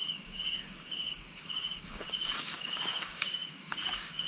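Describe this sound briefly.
Night insect chorus: a steady high drone of insects with a cricket-like chirp repeating in an even pulse throughout. A few faint rustles and a single click break in now and then.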